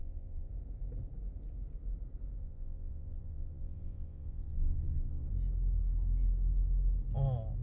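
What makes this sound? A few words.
car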